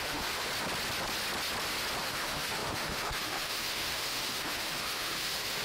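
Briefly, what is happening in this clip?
Ground firework spraying sparks on the pavement: a continuous loud hissing crackle, with many sharp cracks through it. It is so loud that the recording is overloaded throughout.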